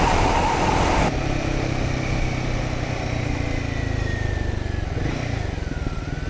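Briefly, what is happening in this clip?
Royal Enfield Guerrilla 450's single-cylinder engine running as the bike is ridden on a wet road, under heavy wind and road noise.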